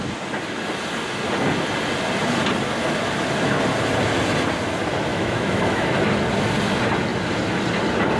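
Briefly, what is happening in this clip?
A goods train of wagons rolling slowly past, their wheels clicking and knocking irregularly over the rail joints, with steam hissing.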